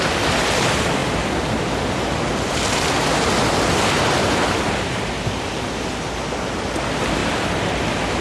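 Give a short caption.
Black Sea surf.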